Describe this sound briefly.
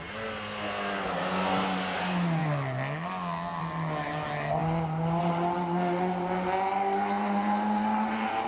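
Rally car engines at full throttle, revving up through the gears as each car passes. The pitch climbs steadily and drops sharply at each gear change or lift for a corner. The sound breaks off abruptly a few times where one car gives way to the next.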